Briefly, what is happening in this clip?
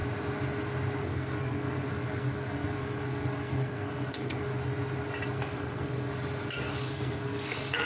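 Chayote, tempeh and shrimp stir-frying in a wok: oil sizzling and a spatula scraping and tapping against the wok over and over, with a steady mechanical hum underneath.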